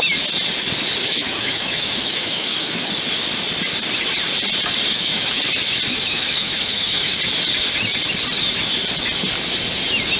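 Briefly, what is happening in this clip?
A dense chorus of many birds chirping and calling.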